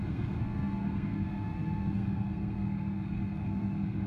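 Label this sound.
jet engine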